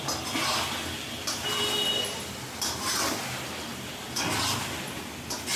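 Metal spatula scraping and stirring chicken pieces around a steel kadai, in repeated strokes roughly once or twice a second. The metal rings briefly about two seconds in.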